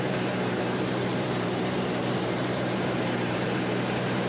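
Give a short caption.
Aircraft engines droning steadily in flight: an even, unchanging low hum with a hiss over it.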